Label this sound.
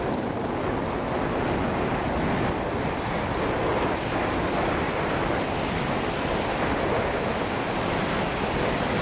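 wind noise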